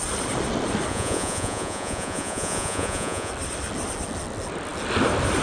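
Steady wind rumbling on the microphone over small waves washing up a sandy beach, swelling a little about four and a half seconds in.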